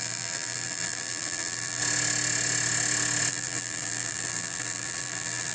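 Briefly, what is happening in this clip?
Common-rail injector test bench running steadily, its motor-driven high-pressure pump and injectors giving a constant mechanical hum with high whining tones.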